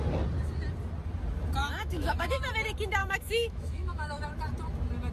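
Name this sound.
car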